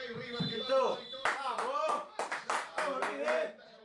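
Hand clapping: a quick run of about a dozen sharp claps through the second half, with men's voices over them.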